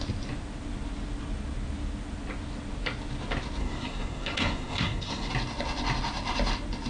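A small tool or brush scratching and scrubbing at battery-leak corrosion on a circuit board, with a few sharp ticks and scrapes, over a steady low hum.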